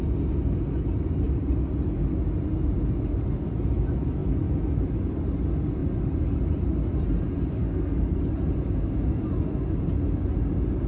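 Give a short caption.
Airliner cabin noise during the descent: a steady low rumble of engines and airflow with an even hiss above it.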